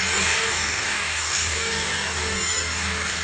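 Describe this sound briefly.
Corded electric drill boring a 5 to 6 mm hole into a wall for screw anchors.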